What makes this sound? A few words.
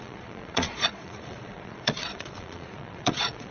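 hammer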